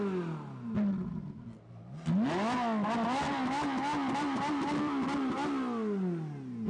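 Ferrari 458 Italia's naturally aspirated V8 through its stock exhaust, revving: the revs fall away, blip once, then rise sharply, hold high with some wavering for about three seconds and drop again as the car moves off.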